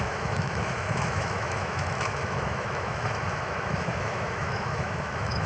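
Wind rumbling on the microphone of a bicycle-mounted camera while riding, over the steady noise of the bike rolling along the street, with one faint click about two seconds in.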